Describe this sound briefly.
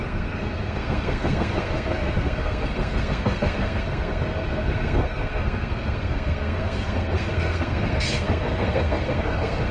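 A BNSF train rolling past, with loud, steady noise of wheels on rail.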